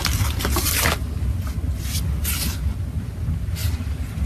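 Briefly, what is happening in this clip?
Paper pages of a handmade collaged journal being handled and turned, rustling in several short bursts.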